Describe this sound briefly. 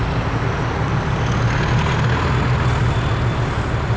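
Class 37 diesel locomotive's English Electric V12 engine approaching under power.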